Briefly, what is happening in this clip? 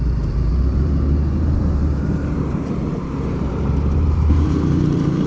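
Senke motorcycle engine running under way, heard from the rider's seat, its pitch shifting as the throttle and gears change.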